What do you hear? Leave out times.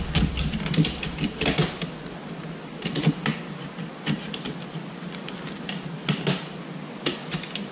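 Irregular clicks and knocks of plastic rod-holder tubes and aluminium frame pieces being handled and fitted together by hand.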